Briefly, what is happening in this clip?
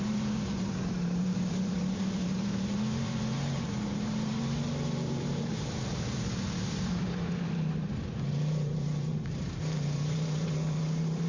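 A racing Thunder Car's engine heard from inside the cockpit.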